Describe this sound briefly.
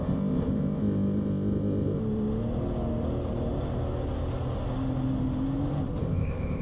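Rally car engine heard from inside the cabin at speed, its pitch repeatedly rising under acceleration and dropping back at gear changes and braking.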